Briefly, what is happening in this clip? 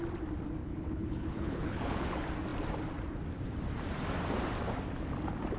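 Ocean surf.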